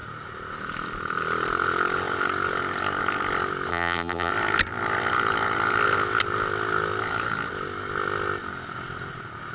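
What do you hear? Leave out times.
Pit bike engine running as the bike rides a gravel dirt track, heard from a helmet camera, its level swelling and easing with the throttle.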